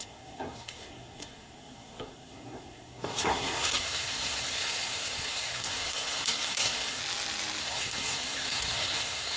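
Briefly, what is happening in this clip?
A few light clicks as jalapeños are set on a foil-lined pan.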